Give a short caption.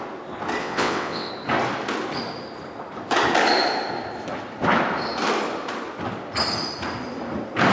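Squash rally.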